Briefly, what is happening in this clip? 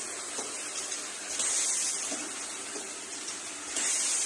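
Vial filling and capping machine running.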